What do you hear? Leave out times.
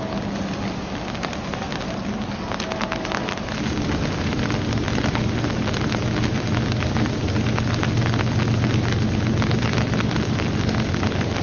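Steady rain falling on a river's surface, a dense hiss of drops.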